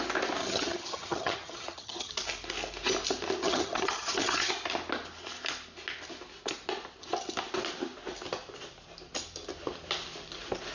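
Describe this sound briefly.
Packaging being handled and opened: plastic and paper crinkling and rustling in irregular bursts, with small clicks and taps.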